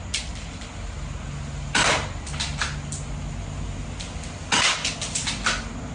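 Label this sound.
pistol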